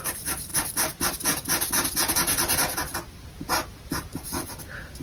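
Sharpie fine-point marker scribbling on paper, quick back-and-forth strokes colouring in a small box. Faint, about six strokes a second for the first three seconds, then slower and sparser.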